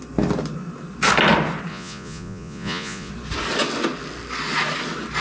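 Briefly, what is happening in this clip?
Scattered knocks and clunks of parts being handled.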